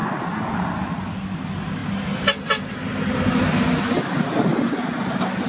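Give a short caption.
Heavy trucks driving past on a highway, their diesel engines droning.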